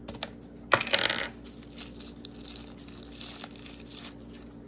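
Small plastic toy pieces being handled as a miniature toy capsule is unwrapped: a few light clicks, then a sharper click with a brief ring about a second in as a small hard piece lands on the wooden table. After that comes light crinkling of a thin plastic wrapper being peeled.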